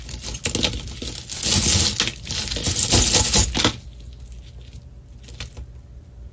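A tangled pile of costume jewelry being sorted by hand: beads, chains and metal rings clinking, rattling and rustling. The handling stops about three and a half seconds in, leaving only a few faint clicks.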